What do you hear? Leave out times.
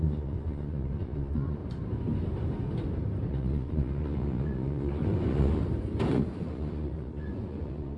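New York City Subway 1 train heard from inside the car as it runs on elevated track: a steady rumble of wheels on rail with occasional faint clicks.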